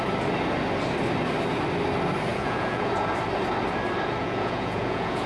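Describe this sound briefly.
Scania K280UB bus's 9.3-litre five-cylinder DC9 diesel engine and ZF Ecolife automatic driveline heard from inside the passenger cabin, a steady engine note with road and cabin rumble.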